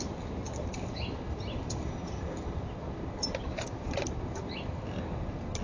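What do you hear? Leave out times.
Small birds chirping at a backyard feeder.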